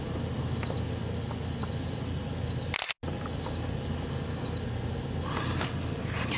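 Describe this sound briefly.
Steady chirring of insects such as crickets over a low outdoor background.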